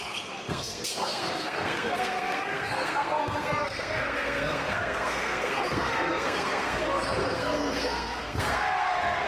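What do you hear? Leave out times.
Live basketball game sound in a gymnasium: a basketball dribbling on a hardwood court, over steady chatter and shouts from players and spectators, echoing in the hall.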